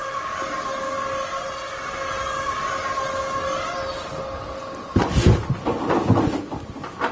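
Eerie sound-design score: a steady droning chord for about five seconds, then it stops and a cluster of sharp, irregular hits and knocks follows, fading out near the end.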